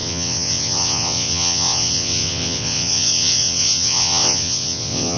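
Aluminium foil rustling and crinkling as a large sheet is handled over a foil tray, against a steady background hiss and low hum.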